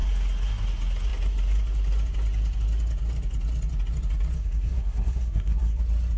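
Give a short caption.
1969 Dodge D100 pickup engine being started.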